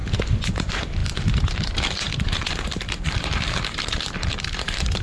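Small wood campfire crackling with irregular sharp pops, mixed with the crinkling of a plastic sausage package being handled as sausages go on the grill.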